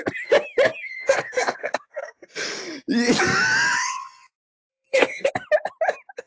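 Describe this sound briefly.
A person laughing helplessly in fits: long breathy, wheezing bursts with short silent gaps.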